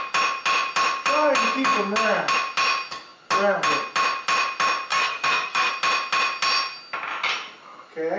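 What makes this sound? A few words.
hammer and anvil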